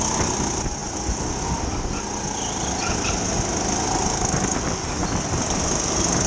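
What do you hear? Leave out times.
Racing go-kart at speed.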